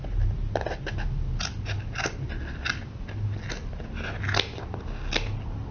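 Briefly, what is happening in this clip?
Small scissors snipping through strands of acrylic yarn wound around a plastic box, cutting the loops into fringe.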